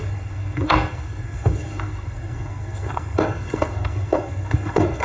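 Sharp clinks and knocks of kitchenware against a stainless-steel cooking pot: one loud ringing knock at the start, another about a second later, then a run of lighter clicks near the end.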